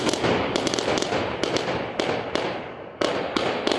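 Aerial fireworks bursting overhead: a dense crackle of glitter stars with many sharp pops and cracks. A fresh volley of loud bangs starts about three seconds in.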